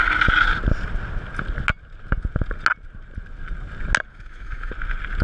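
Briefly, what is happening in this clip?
Mountain bike rattling and clattering down a rocky trail, with dense knocks over loose stone and a low rumble underneath.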